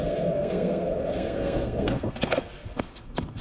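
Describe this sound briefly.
Skateboard wheels rolling over rough asphalt with a steady grinding hum.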